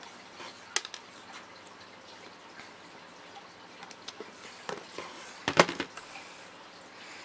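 Scattered light clicks of a wire stripper being worked on a length of red wire, with a louder clack about five and a half seconds in.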